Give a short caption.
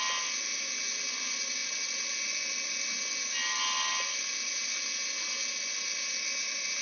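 Harbor Freight mini-mill spindle running with a high steady whine as its gear cutter cuts teeth into a brass gear blank.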